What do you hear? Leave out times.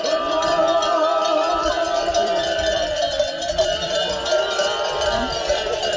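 Many sheep bells jangling continuously as a large flock of sheep walks along, with sheep bleating throughout.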